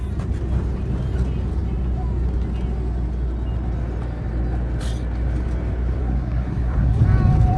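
Road noise inside a Fiat Ducato motorhome while driving: a steady low engine and tyre rumble, with a child's voice near the end.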